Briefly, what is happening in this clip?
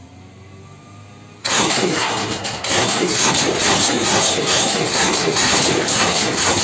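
A 7.62 mm belt-fed light machine gun firing on full automatic.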